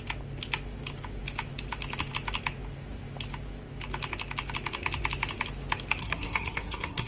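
Computer keyboard keys pressed while setting the date in a BIOS screen: scattered single keystrokes at first, then a fast run of presses, several a second, from about three and a half seconds in.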